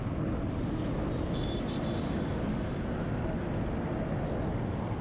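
Loud, steady street traffic noise: engines of auto-rickshaws, motorcycles and buses running together, with a brief faint high tone about one and a half seconds in.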